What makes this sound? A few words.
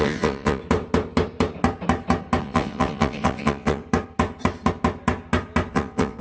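dent repair tool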